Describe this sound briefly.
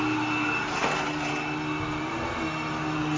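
Commercial upright vacuum running steadily as it is pushed over a dry, heavily soiled carpet. A few brief clicks sound now and then.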